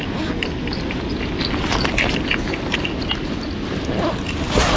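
Scattered small clicks and rustles of fishing line and a hook being handled, with a sharper click a little past three seconds in and a louder knock near the end, over a steady low rumble.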